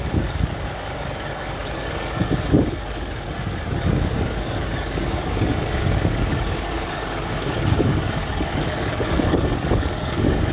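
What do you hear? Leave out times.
Scania R440 truck's 13-litre inline-six diesel idling steadily.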